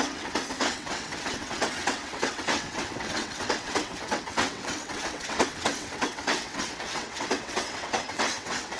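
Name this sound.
freight train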